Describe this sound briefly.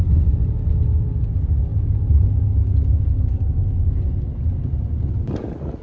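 Steady low rumble of a moving vehicle, heard from inside.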